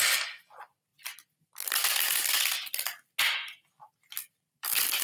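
A deck of tarot cards being shuffled, in several short bursts of rapid flicking clicks, the longest about a second.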